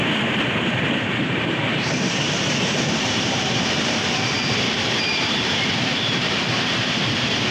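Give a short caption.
Double-decker passenger train coaches rolling past along the platform: a loud, steady rumble of wheels on rails.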